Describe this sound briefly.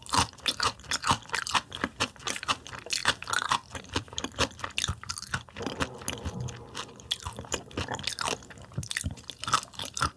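Close-miked chewing of thinly sliced raw damselfish sashimi: wet squishing and crunching of the fish's tough bones.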